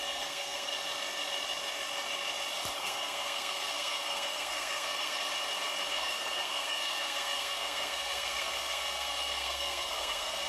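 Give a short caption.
Homemade filament extruder's drive motor running steadily while extruding filament: a constant machine hum with steady whining tones and no change in speed.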